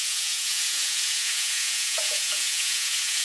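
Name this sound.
frying meat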